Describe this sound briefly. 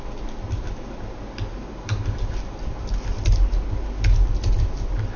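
Computer keyboard typing: scattered single keystrokes as CSS values are edited.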